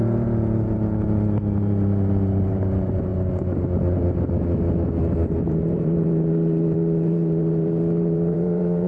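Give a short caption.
Yamaha MT-09's inline-three engine through a Yoshimura R55 slip-on exhaust under way.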